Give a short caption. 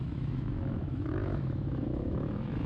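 KTM EXC 250 F single-cylinder four-stroke enduro motorcycle engine running under riding load.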